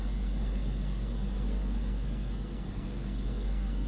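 Steady low electrical hum with a constant hiss over it, unchanging throughout: background noise of the recording rather than any event.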